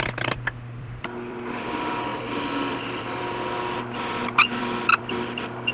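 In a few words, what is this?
drill press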